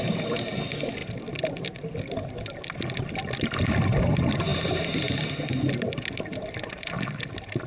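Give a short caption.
Scuba diver breathing through a regulator underwater.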